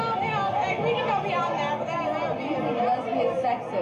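Speech only: voices talking, overlapping one another.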